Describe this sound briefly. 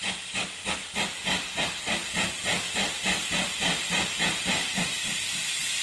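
GWR Large Prairie 2-6-2 tank steam locomotive pulling away with a train, its exhaust chuffing in an even beat over a steady hiss of steam, growing steadily louder as it approaches.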